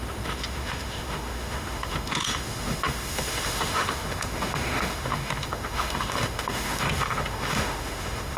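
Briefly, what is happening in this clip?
Light, irregular clicking and ticking of a screwdriver turning a T15 Torx screw out of the centre console trim.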